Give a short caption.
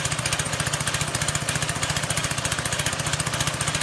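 A 6.5 hp petrol engine runs steadily, belt-driving a rice-husk grinding mill that is milling husks into fine bran.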